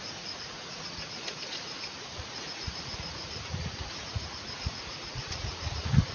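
Insects trilling steadily: a continuous high-pitched trill with a small lift about every two seconds, and a faster pulsing trill beneath it. Low rustles and knocks from handling close to the microphone.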